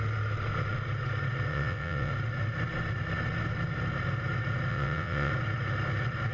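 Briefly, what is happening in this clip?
Triumph Thunderbird Storm's parallel-twin engine running steadily while riding, heard from on the bike.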